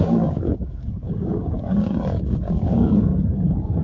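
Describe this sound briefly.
Lions growling and roaring in a scuffle, in short irregular bouts.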